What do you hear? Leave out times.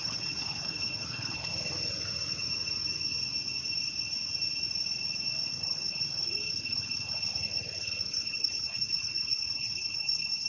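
Steady, high-pitched drone of insects calling without a break.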